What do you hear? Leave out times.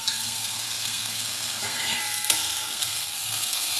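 Sliced okra and shallots sizzling in hot coconut oil in an aluminium kadai, stirred with a steel spoon that clicks against the pan now and then; the okra is being sautéed until it wilts.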